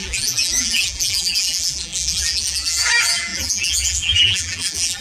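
A crowd of caged lovebirds and budgerigars chirping and twittering at once, a dense, constant high-pitched chatter, with one louder call about three seconds in.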